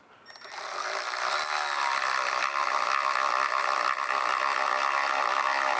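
Milwaukee M12 cordless 3/8-inch ratchet running in reverse-to-drive, whirring steadily as it drives a screw down into wood; the motor starts about half a second in and runs without stalling.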